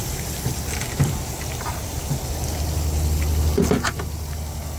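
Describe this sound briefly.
Tesla Supercharger cable handled and its connector pushed into a car's charge port.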